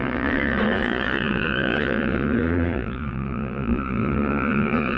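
A car drifting in circles: engine held at high revs with tyres squealing, the sound swelling and fading as the car comes round, dipping about three seconds in and building again near the end.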